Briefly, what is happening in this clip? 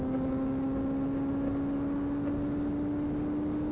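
Honda CBR650F inline-four engine under way.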